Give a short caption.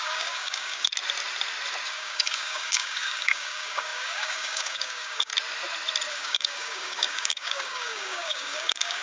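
Hand-turned taps cutting threads in the holes of a metal cylinder block: scattered sharp metallic clicks and ticks.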